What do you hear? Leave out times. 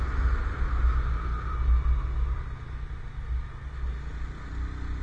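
Ride noise from a moving motorcycle: wind rumbling on the microphone over the bike's engine and tyre noise, running steadily without a break.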